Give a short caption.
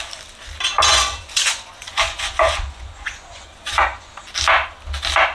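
A chef's knife cutting through an onion onto a bamboo cutting board.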